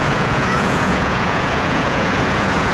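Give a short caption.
Boeing 777 freighter's twin GE90 turbofans at low approach thrust on final approach, a steady jet rumble and hiss.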